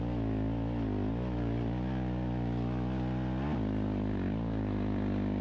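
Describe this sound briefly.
2017 Yamaha Raptor 700R quad's single-cylinder four-stroke engine running under way, its revs rising and falling again and again with the throttle.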